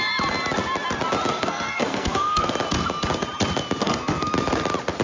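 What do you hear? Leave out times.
Ground fountain firework spraying sparks and crackling rapidly and continuously. Over it run high held tones and excited voices.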